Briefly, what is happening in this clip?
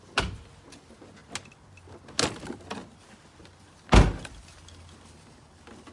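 Knocks and clunks of a Mercedes-Benz C300's air intake duct being pulled up off its fittings and lifted out of the engine bay, with light rattling between them. There are four sharp knocks.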